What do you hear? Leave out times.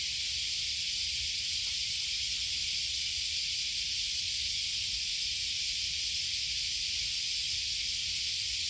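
Large brown cicadas (aburazemi) calling in a chorus.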